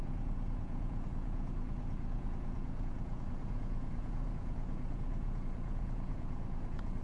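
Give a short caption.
Dennis Dart SLF bus's diesel engine heard from inside the cabin, running unevenly as the bus slows.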